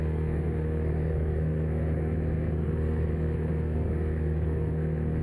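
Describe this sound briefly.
Cessna 172's piston engine and propeller in level cruise flight, a steady low drone heard from inside the cabin.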